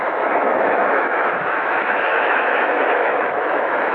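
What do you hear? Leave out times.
Jet engine noise from a Boeing 737-800's CFM56 turbofans during the landing rollout just after touchdown: a loud, steady rush.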